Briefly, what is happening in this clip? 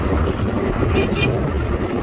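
Wind buffeting a phone microphone at the window of a moving car, over road and engine rumble.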